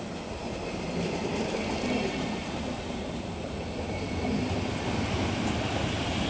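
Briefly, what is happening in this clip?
Siemens ER20 Hercules diesel-electric locomotive (DB class 223) pulling away under power.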